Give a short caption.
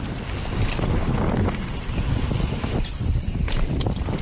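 Wind rushing over a chest-mounted action camera's microphone during a fast mountain bike descent, as a low steady rumble, with the tyres running over packed dirt and frequent short clicks and rattles from the Trek Slash full-suspension bike jolting over bumps.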